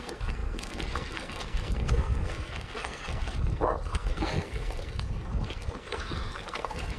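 Baitcasting reel being cranked to bring in a hooked striped bass: handle and gear clicks and handling rubs over a low wind rumble on the microphone, with a short pitched sound about three and a half seconds in.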